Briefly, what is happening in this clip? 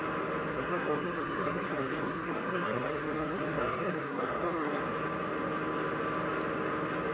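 Electric motor of a stainless-steel paddle mixer running steadily: a constant hum made of several steady tones, with no change in speed, as the paddle churns cut squid.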